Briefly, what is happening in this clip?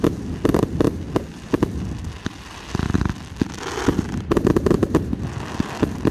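Fireworks going off.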